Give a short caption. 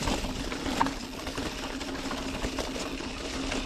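Orbea Occam TR full-suspension mountain bike ridden fast down a dirt forest trail: tyres rolling over dirt and roots with frequent knocks and rattles from bumps, wind rumble on the camera microphone, and a steady hum underneath.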